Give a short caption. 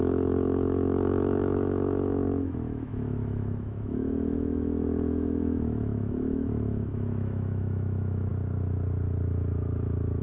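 Yamaha XMAX 300 scooter's single-cylinder engine through a GP Racing aftermarket exhaust, heard from the rider's seat while riding. The exhaust note rises and falls with the throttle.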